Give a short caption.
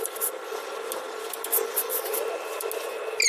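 Spatula scraping thick buttercream out of a plastic jug and spreading it across a cake top, with soft scrapes and light clicks.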